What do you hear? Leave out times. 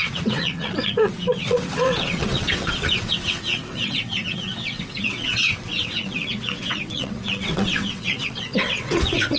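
A flock of young chickens peeping continuously in a dense run of short high calls, with a few lower trilling calls now and then, while they eat a treat of mealworms.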